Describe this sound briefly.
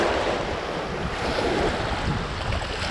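Wind-driven waves washing in a strong gusty wind, with wind rumbling on the microphone; the noise rises and falls in surges.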